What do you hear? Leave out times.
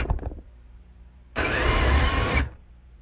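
Radio-controlled model tank's electric drive motors and gearboxes whining in four short bursts, with quieter gaps between, as it drives in stops and starts.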